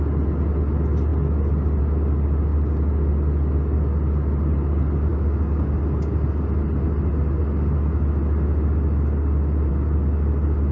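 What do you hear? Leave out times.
Steady cabin noise inside an Airbus A320-200 in flight: a deep, even rumble of engines and rushing air, heard from a window seat over the wing.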